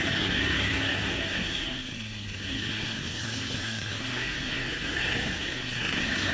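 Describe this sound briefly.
Jon boat's mud motor running at a steady speed.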